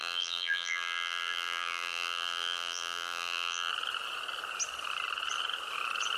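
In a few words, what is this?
frogs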